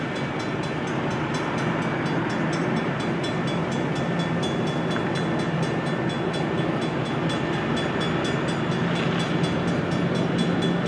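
Railroad grade-crossing warning bell ringing in an even rhythm, signalling an approaching train, with two brief knocks about five and a half seconds in.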